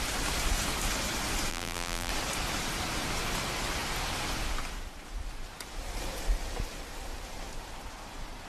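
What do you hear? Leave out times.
Heavy rain falling steadily on grapevine leaves, a dense hiss with a deep low rumble underneath for much of the time.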